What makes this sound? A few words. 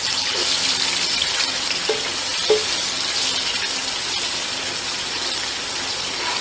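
frying food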